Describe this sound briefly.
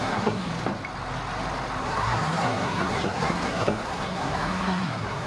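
John Deere cable skidder's diesel engine working hard, its revs rising and falling again and again as the front blade pushes dirt and stumps.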